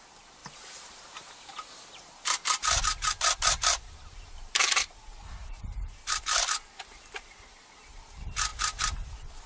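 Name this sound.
camera shutter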